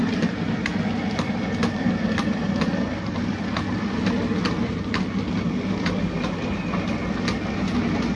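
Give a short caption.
OO gauge model goods train running past.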